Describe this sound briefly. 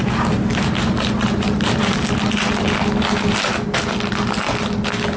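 Small plastic bag crinkling in the hands as it is opened, with a run of irregular crackles.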